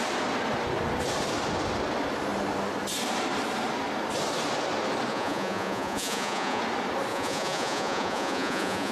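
Radiator panel end seam welding machine running: a steady, loud machine noise with a sharp hiss that starts about every one to two seconds and fades away.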